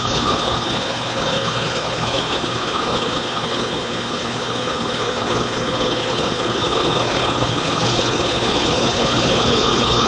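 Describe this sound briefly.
Woodshop machinery, a planer-molder with its dust collector, running steadily with a continuous whirring hum.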